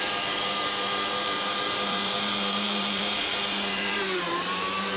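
Homemade hovercraft's motor-driven lift fan running steadily, a high whine over rushing air as it holds the craft up on its air cushion. A little after four seconds in the whine briefly sags in pitch and then climbs back to speed.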